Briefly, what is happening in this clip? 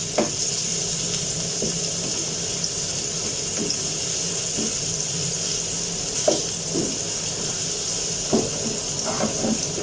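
Sliced red onions sizzling as they sauté in a nonstick frying pan over a gas flame, a steady high hiss, with scattered scrapes and taps of a wooden spatula stirring them against the pan.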